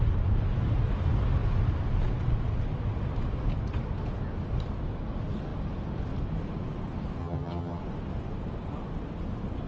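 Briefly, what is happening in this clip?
Wind rushing over the microphone of a moving bicycle, a steady low rumble, with city traffic passing around it.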